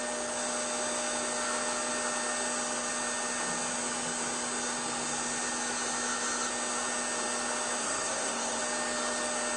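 Steady electrical hum with a faint hiss, unchanging throughout; no grinding against the belt is heard.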